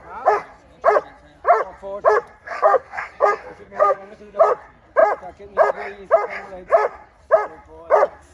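A Dobermann barking hard and steadily at the helper in protection training, a little under two barks a second without a break.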